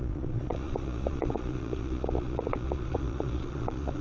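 Steady low rumble of room noise with a scattering of short, faint clicks and taps at irregular intervals.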